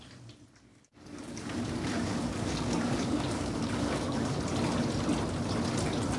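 Water running steadily through a sink's plastic waste trap and pipework, starting about a second in.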